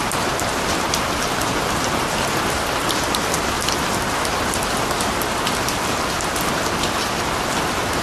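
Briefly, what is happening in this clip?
Recorded rain falling steadily: an even hiss with many scattered sharp ticks of individual drops.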